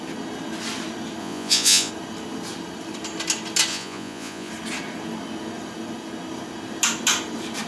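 Hand hammer striking hot steel on an anvil while forging an iron chest handle: a few scattered metallic blows with a short ringing clink, mostly in pairs, over a steady shop hum.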